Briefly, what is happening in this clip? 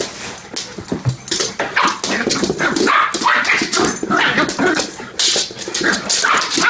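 A puppy and a giant poodle playing.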